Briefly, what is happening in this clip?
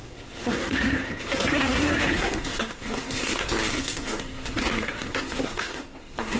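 Green peanuts in the shell pouring out of a crinkling bag into a plastic bowl in a sink, the shells rattling and clattering in a dense run of small clicks.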